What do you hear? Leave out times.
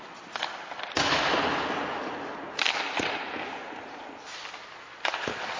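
Ice hockey pucks cracking off sticks and a goaltender's pads in an ice rink, about ten sharp cracks, each ringing out in the arena's echo.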